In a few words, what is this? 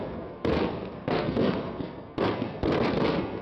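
fireworks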